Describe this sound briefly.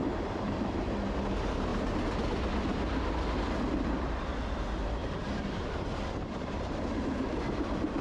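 Freight cars of a manifest train rolling past at about 49 mph: steel wheels running on the rails in a loud, steady rumble.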